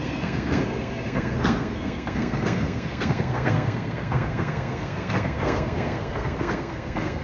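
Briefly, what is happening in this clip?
Freight train of container wagons passing close by at speed, its wheels clicking over the rail joints under a continuous rattle and rush of noise.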